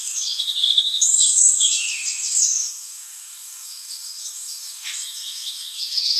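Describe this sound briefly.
Several songbirds singing over one another.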